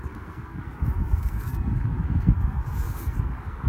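Uneven low rumbling on the microphone, louder from about a second in, with a couple of brief faint rustles.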